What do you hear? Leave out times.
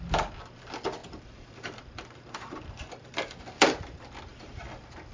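Irregular clicks and crackles of a plastic advent-calendar compartment and its packaging being opened and handled.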